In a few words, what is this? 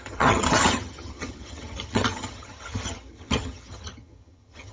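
toilet paper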